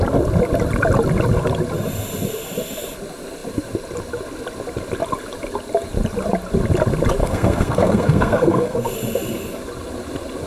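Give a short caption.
Scuba regulator breathing underwater.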